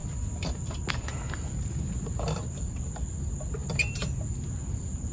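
Scattered light clicks and taps of a Honda Goldwing GL1500 headlight's plastic housing and bulb socket being handled while the halogen bulb is worked out. Behind them, a steady high trill of crickets.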